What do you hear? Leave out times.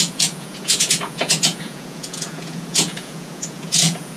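Ratchet strap being cranked to pull a kart body tight onto the kart frame, its pawl clicking in short irregular runs.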